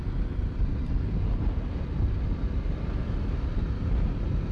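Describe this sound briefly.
Loud wind rumble on the microphone of a moving motorcycle, with the engine running steadily underneath.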